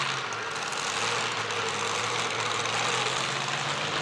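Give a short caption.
Supercharged engine of a two-wheel-drive pulling truck idling.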